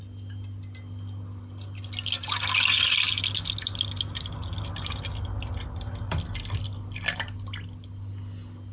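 Full-fat milk poured into a non-stick pan, splashing loudest about two and a half seconds in and then trickling and dripping as the pan fills, with a couple of sharp knocks near the end.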